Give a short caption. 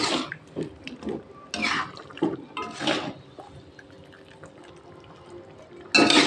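Noodles and broth being stirred in a metal wok: irregular wet sloshes and scrapes of metal on the pan, coming in short bursts.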